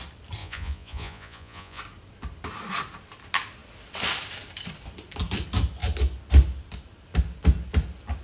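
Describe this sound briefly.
Food-prep sounds of a kabocha squash.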